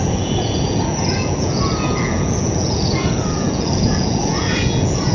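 Outdoor ambience of scattered short bird calls over a steady high insect drone and a constant low rumbling noise.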